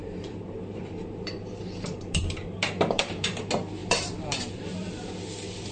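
Metal wok ladle clanking and scraping against a steel wok while stir-frying shredded vegetables, a flurry of sharp knocks about two and a half to four and a half seconds in. A steady low hum runs underneath.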